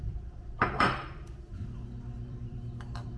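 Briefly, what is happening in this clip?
Kitchen utensils and dishes knocking and clinking now and then, about seven separate knocks with the loudest ringing briefly. A faint low hum runs underneath.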